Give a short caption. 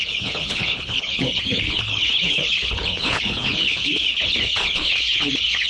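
A brooder full of several dozen young chicks peeping continuously in a dense, high chorus. Occasional low knocks and bumps come from the box beneath it.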